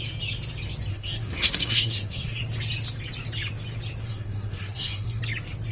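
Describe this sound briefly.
Pet budgerigars chattering in quick high chirps and warbles, over a steady low hum.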